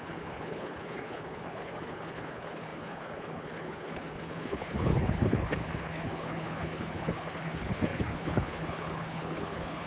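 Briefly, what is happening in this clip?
1960s Westinghouse Custom Mobilaire 5000 portable air conditioner running, a steady hum under the rush of its fan, the unit running well.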